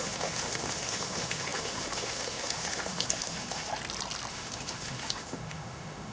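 A man urinating into shallow standing water: a steady trickling splash, with a few small splashy clicks, that tapers off about five seconds in.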